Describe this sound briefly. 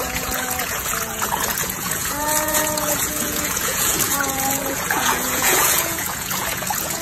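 Water splashing and churning as a crowd of fish thrash at the surface, feeding on thrown food. Voices can be heard over it.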